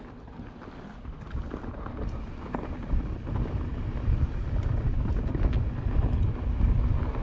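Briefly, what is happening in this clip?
Mountain bike rolling fast down a dirt forest trail: steady low rumble and rattle from the tyres and bike, with heavy wind buffeting on the handlebar camera's microphone.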